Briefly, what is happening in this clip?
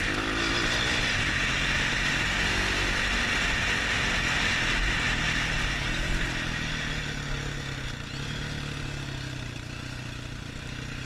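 Dirt bike engine pulling hard, its revs climbing and dropping again and again as it works through the gears.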